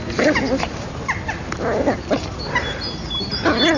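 Two puppies play-fighting, giving short yips and whines now and then, with a longer wavering whine near the end.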